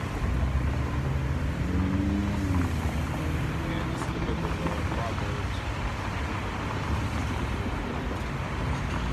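Road traffic passing: a steady low rumble of cars going by, with a brief rising and falling pitched sound around two and a half seconds in.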